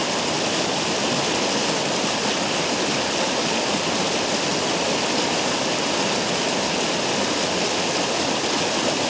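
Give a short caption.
Fast stream water rushing and splashing over a large rock, a loud, steady rush.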